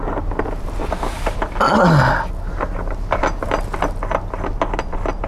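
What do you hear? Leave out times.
Irregular light clicks and taps as a brass thru-hull fitting, coated in sealant, is pushed and worked into its hole in a fiberglass boat hull from below.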